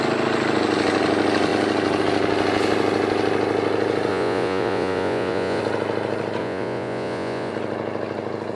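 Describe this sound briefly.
A 450-hp Scania V8 truck engine in a rebuilt Steiger Cougar tractor, running steadily under heavy load while pulling a nine-furrow plough. It grows louder as the tractor passes.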